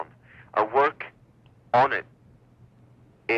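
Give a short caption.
Speech: a person talking over a taped telephone line, in phrases with short pauses, with a steady low hum underneath.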